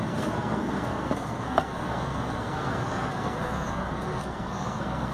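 Steady motor-vehicle noise, with a single sharp click a little under two seconds in.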